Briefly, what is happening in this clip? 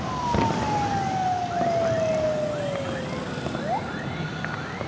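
Fireworks going off: a few sharp bangs among many short rising whistles.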